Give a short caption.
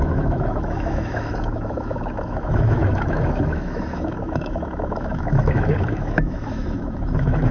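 Commercial diver's breathing underwater.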